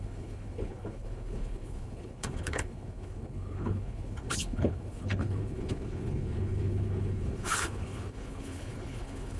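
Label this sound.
truck engine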